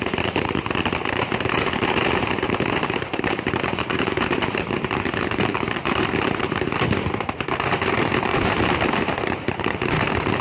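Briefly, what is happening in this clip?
Long ground-level firecracker barrage: rapid bangs so close together that they merge into one continuous, loud crackling din.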